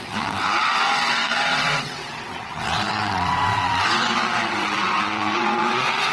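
Monster truck's supercharged V8 engine revving hard in two long bursts, the second starting about two and a half seconds in and lasting longer, as the truck drives across the dirt and lifts onto its rear wheels.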